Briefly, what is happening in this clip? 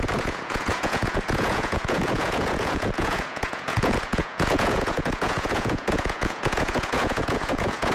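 Firecrackers going off in a dense, rapid crackle of bangs that runs on without a pause, loud throughout.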